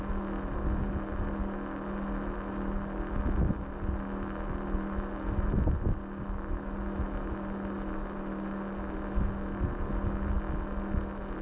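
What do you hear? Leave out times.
A vehicle's engine running at a steady speed, with scattered knocks and thumps and wind on the microphone.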